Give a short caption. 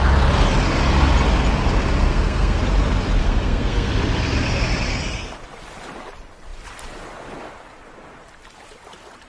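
Street traffic: a car's engine idling with a low hum.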